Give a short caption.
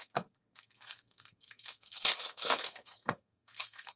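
Foil wrappers of 2017-18 Donruss basketball card packs being torn open and crinkled, one pack after another.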